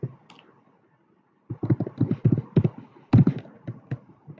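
Typing on a computer keyboard: irregular key clicks, a few at first, a short pause, then a quick run of keystrokes.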